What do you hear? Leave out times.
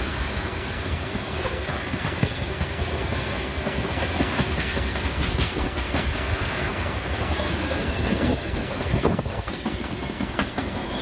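Freight train of tank cars and covered hoppers rolling past at close range: steel wheels clacking over rail joints with a steady rumble.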